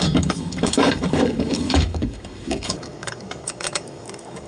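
Knocks and rattles of a partly built 3D printer's frame being handled and turned on a wooden workbench during the first two seconds or so, then only a few faint small clicks.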